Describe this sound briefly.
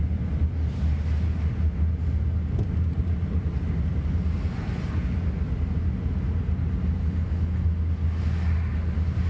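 Car cabin noise while driving.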